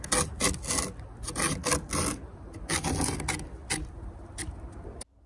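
A thin stick scraping letters into snow on the wooden slats of a bench: a run of short, uneven scratching strokes that cuts off abruptly near the end.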